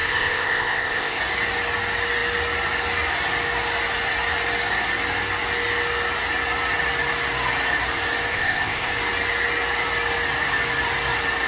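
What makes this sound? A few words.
vacuum cleaner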